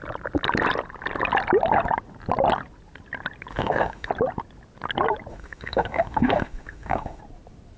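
Water gurgling and sloshing around a waterproof action-camera housing as it dips under the surface, in a run of irregular splashy surges with sharp clicks that thin out near the end.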